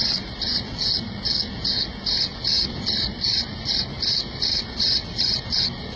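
A cricket chirping: short, high chirps repeating evenly at about two and a half a second, with a brief break near the end.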